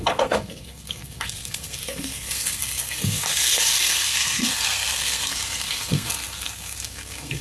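Hot oil and frying shrimp paste (terasi) sizzling in a grill pan. The hiss swells about two and a half seconds in and then fades, with a few sharp metal clinks near the start.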